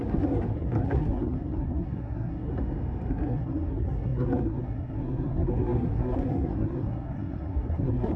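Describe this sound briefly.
Neoplan Centroliner bus's Voith Diwa 864.3E automatic gearbox and Mercedes-Benz OM 501 LA V6 diesel, heard close up through the gearbox hatch, running with frequent rattles and knocks.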